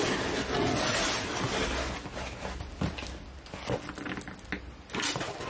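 Cardboard box flaps and plastic packaging rustling and crinkling as a parcel is unpacked by hand, with a few sharp taps and knocks, the loudest about four and a half seconds in.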